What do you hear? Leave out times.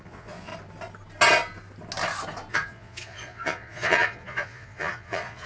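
Metal kitchenware clinking and knocking around a metal kadai: a dozen or so scattered sharp clinks at uneven intervals.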